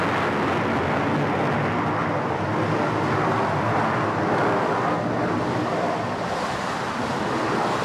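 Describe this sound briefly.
Jet airliner with two rear-mounted engines climbing out overhead: loud, steady jet engine noise with a slow sweeping, phasing quality as it passes over.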